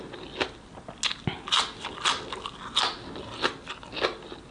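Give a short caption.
A person chewing and biting a spicy Thai seafood papaya salad (tam thad thale) of squid, cockles, shrimp and rice noodles, close to the microphone: wet chewing with irregular crunches and sharp clicks.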